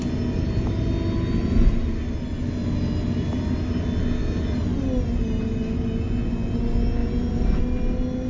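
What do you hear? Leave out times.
MAN Lion's City G NG313 CNG articulated bus pulling away.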